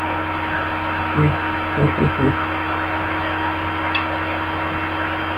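Steady electrical mains hum, with a few short low murmurs about one and two seconds in.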